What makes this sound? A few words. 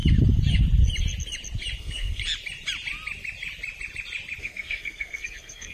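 birds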